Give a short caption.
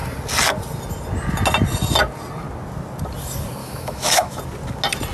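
Light clicks, taps and scrapes of a metal speed square and pencil against pressure-treated lumber as cut lines are marked: about eight short knocks spread out.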